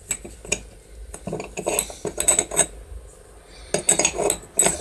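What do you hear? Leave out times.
Small metal parts of a Hueck gear-operated window handle clicking and clinking as they are handled and fitted back into the handle housing during reassembly. The clicks come irregularly, in short clusters, with brief pauses between.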